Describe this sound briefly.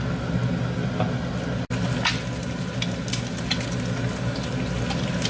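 Egg frying in oil in a hot pan: a steady sizzle scattered with sharp pops and crackles.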